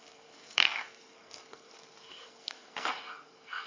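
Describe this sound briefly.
Metal spoon stirring and scraping a gritty baking-soda mixture in a small cup.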